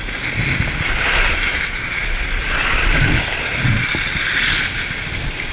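Skis sliding and scraping over snow, a hiss that swells a couple of times, with wind rumbling on the microphone.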